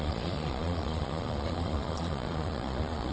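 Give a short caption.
Gas pump dispensing gasoline through the hose and nozzle into a truck's fuel tank: a steady, low rushing noise of fuel flow.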